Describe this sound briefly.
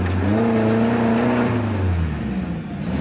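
Suzuki Jimny off-road jeep's engine revving hard under load as it climbs a steep muddy slope with a wheel down in a rut.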